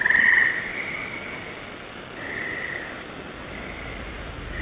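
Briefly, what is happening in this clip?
Frogs calling at night, heard through a Ring security camera's small microphone.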